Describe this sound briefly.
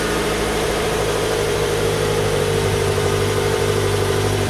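2018 Toyota C-HR's engine idling steadily, heard at the exhaust tailpipe.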